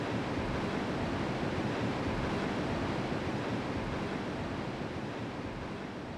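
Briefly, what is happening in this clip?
Turbulent white water of the Barnafoss falls rushing steadily.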